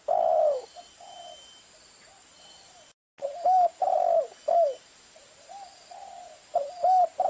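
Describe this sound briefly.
Caged derkuku (spotted doves) cooing, several birds calling in overlapping turns.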